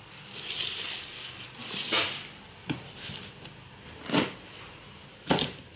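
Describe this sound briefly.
Cardboard fireworks boxes being handled and opened by hand: scattered knocks and taps with short rustles of the cardboard flaps.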